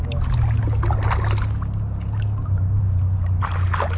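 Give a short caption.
Water splashing and trickling as a hooked rainbow trout is played in through the shallows, in short splashy strokes over a steady low rumble.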